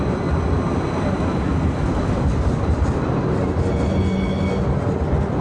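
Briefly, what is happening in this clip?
NJ Transit Hudson-Bergen Light Rail Kinki Sharyo light rail vehicle moving past at a platform, with a steady rumble of wheels and running gear.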